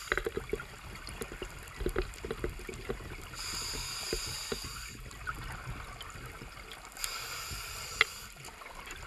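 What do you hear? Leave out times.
Scuba breathing through a regulator underwater.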